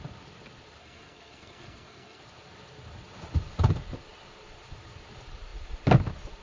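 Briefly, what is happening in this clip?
Scattered clunks, clicks and knocks of gear and doors being handled around a car, a few of them louder, over a steady background hiss.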